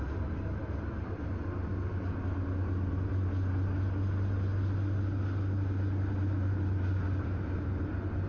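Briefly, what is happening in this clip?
MTR Tsuen Wan line M-train electric multiple unit running through a tunnel, heard from inside the train: a steady, loud rumble of wheels on rail and traction equipment with a low hum.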